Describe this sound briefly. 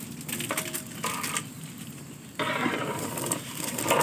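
Plastic instant-noodle seasoning sachets being torn and squeezed, crinkling in bursts, with a metal spoon stirring and scraping in an aluminium wok of broth.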